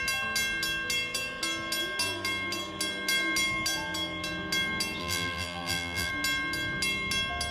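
Railroad grade-crossing warning bell ringing rapidly, about four strikes a second, as the crossing gates lower: the signal that a train is approaching.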